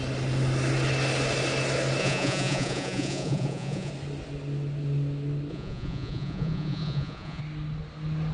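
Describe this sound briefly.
Boeing 747-8F freighter's four turbofan engines at takeoff thrust: a loud jet rumble carrying a low drone that slowly rises in pitch.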